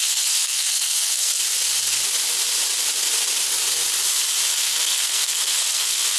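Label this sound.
frying food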